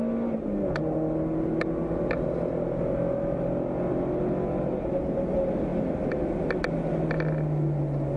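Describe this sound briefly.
Volkswagen Golf MkII GTI 16v's four-cylinder engine at speed on a race track, heard from inside the cabin.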